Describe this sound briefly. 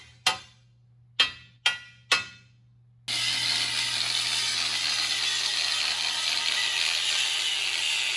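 A steel hammer striking a steel winch-mount bracket, nine ringing blows in two quick runs.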